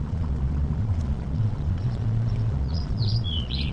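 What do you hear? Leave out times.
A steady low rumble throughout.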